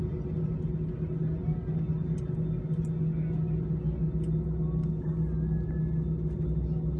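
Airbus A320 cabin sound over the wing: the jet engines' steady hum with two fixed tones over a low rumble as the airliner taxis onto the runway.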